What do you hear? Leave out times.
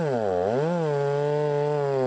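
Gas chainsaw cutting into the base of a rotten white fir trunk.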